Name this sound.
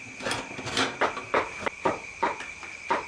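small engine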